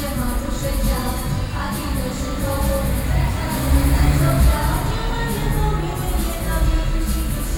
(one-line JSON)
{"title": "Zhongzheng District, Keelung - singing", "date": "2012-06-24 14:41:00", "description": "Two girls are singing, Sony PCM D50 + Soundman OKM II", "latitude": "25.15", "longitude": "121.77", "altitude": "12", "timezone": "Asia/Taipei"}